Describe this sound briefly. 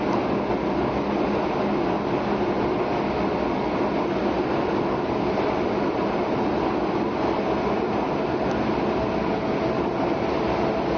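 Running sound inside an Izukyu 8000 series electric train car at steady speed: rumbling rolling noise with a low, steady hum of several tones from the Hitachi-made drive equipment.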